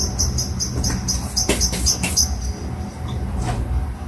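A quick series of short, high-pitched chirps, about five a second, for about two and a half seconds before stopping, from a small chirping animal.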